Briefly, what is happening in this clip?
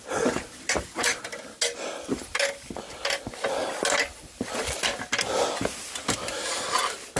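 Footsteps on a hard floor mixed with irregular knocks, clatter and rustling as gear is handled.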